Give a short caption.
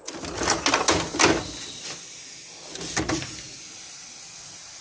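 Clicks, snaps and knocks of plastic parts as a Canon Pixma G3411 inkjet printer's cover is lifted and its print-head carriage with the blue locking covers is handled, in three short clusters.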